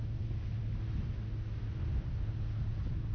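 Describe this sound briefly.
Wind buffeting the microphone and water rushing past a banana boat being towed at speed, with the steady drone of the tow boat's engine underneath.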